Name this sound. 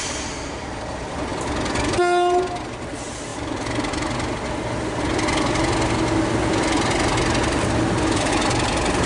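diesel locomotive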